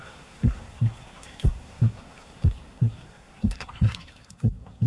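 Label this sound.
heartbeat pulse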